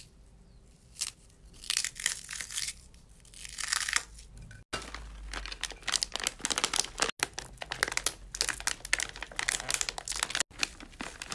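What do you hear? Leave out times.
Plastic snack packets of prawn crackers crinkling and crackling as hands squeeze, crumple and open them.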